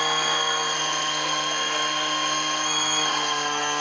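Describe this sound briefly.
Engine of the Raptorviews LoRyder aircraft running steadily in flight.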